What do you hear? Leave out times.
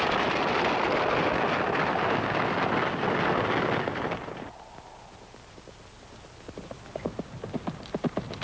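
A horse-drawn stagecoach team galloping off.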